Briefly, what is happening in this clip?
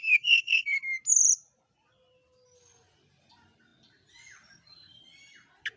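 Brown-chested jungle flycatcher singing: two clear whistled phrases, each a quick run of about a dozen notes stepping down in pitch.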